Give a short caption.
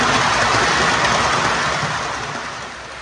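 Model trains running on the track.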